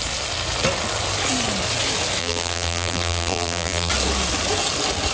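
Freshly added wet cumin and coriander paste sizzling in hot oil in a metal wok while a metal spatula stirs it, with a few sharp clicks of the spatula against the pan.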